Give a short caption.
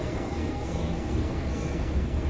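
Electric locomotive heard from the driver's cab while running along the line: a steady low rumble of wheels on rail with a constant hum from the running gear.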